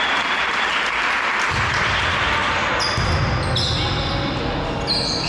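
Volleyball being played on an indoor court: athletic shoes squeak on the floor several times in the second half, over players' footfalls and a steady background hiss.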